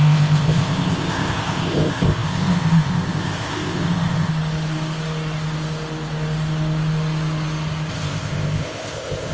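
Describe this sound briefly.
Grasshopper 524V out-front zero-turn mower's engine running steadily under mowing load as the mower drives and turns.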